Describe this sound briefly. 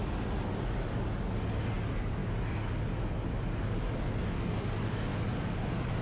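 Steady low drone of a jump plane's engines, mixed with wind noise on the microphone.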